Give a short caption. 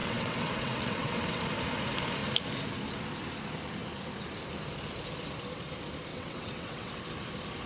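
GM 6.0-litre L96 Vortec V8 idling steadily, getting louder as the engine bay comes close.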